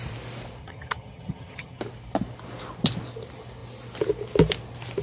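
Scattered light clicks and taps of a paint marker being handled at a canvas, over a low steady hum.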